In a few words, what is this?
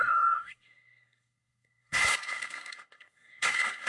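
whistling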